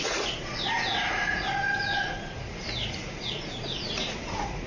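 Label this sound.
noodle slurping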